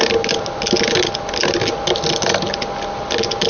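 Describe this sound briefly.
Computer keyboard typing, sped up into a fast, continuous run of faint clicks.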